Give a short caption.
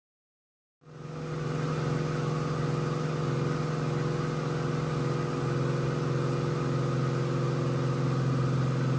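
Modified 1965 Chevrolet Nova's V8 engine running on a chassis dyno. It holds a steady speed.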